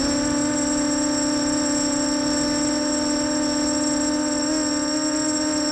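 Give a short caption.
Brushless motors and 6045 bullnose propellers of an FPV multirotor, heard from its onboard camera in flight.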